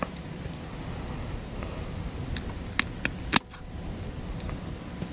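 Sixth Sense titanium scissors snipping the hard plastic weed guard of a bass jig: a few sharp clicks, the loudest about three and a half seconds in.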